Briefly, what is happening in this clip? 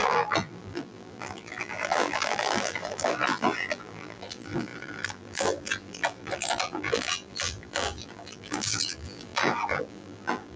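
Plastic toy locomotive parts being handled and fitted together on a tabletop: irregular small clicks, taps and rattles.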